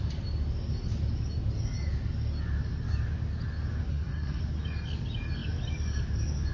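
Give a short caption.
Outdoor woodland ambience.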